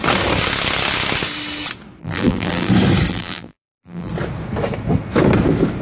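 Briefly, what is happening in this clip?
Power tool with a 13 mm socket spinning off the truck fender's stud and bolts in three bursts, one short, one long and one medium. After a break come scattered knocks and rattles as the loosened parts are handled.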